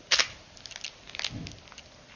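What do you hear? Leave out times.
Labradoodle puppies playing with a rope toy on fleece bedding: scattered clicks, rustling and scuffling.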